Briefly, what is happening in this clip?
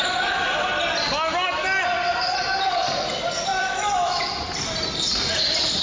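A basketball bouncing on a wooden court in a large, echoing sports hall, with players' and onlookers' voices calling throughout.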